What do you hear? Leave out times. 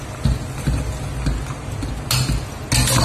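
Metal spatula stirring a thick sauce in a steel wok, with a few sharp clinks against the pan.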